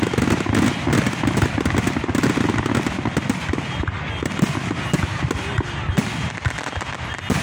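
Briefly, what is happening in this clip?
Fireworks display.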